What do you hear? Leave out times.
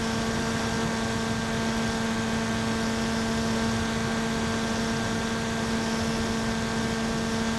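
NTM 2836 1200kv brushless motor spinning a 10x5 APC propeller on an FX-61 flying wing, heard from the onboard camera: a steady propeller drone at cruise throttle over airflow hiss.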